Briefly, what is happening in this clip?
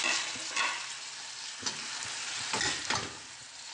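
Raw chicken strips going into hot oil and sautéed onions in a stainless steel pan.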